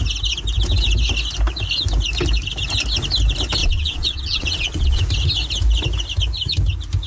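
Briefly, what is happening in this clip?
A brood of chicks peeping continuously in many overlapping short, high calls as they peck at and snatch pieces of a calcium supplement. A low rumble runs underneath.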